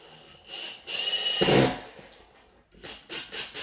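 Cordless drill driving a screw through a blind mounting bracket into a wooden window frame. A short burst comes about a second in, then the loudest whir. From about three seconds on the drill pulses evenly, four or five times a second, as the screw is run in snug.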